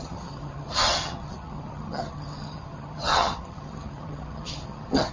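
A man's heavy, forceful breaths as he strains through pull-ups deep into a long, tiring set: two loud exhales about two seconds apart, then a shorter, sharper one near the end.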